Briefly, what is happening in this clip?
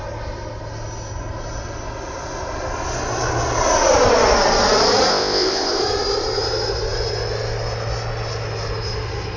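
Electric ducted fan (Wemmertec 90) of an RC jet whining as the model makes a fast pass.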